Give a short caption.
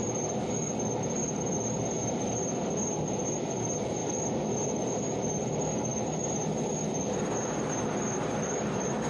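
Steady outdoor background hiss with a constant high-pitched whine running through it, starting and stopping abruptly.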